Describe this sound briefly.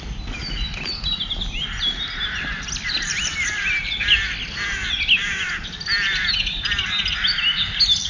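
Several songbirds singing at once, a dense chorus of varied chirping phrases.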